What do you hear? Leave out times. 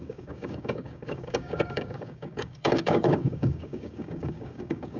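Irregular metallic clinks and rattles from a socket and bar being worked on the strut top-mount nuts, with a few louder clatters.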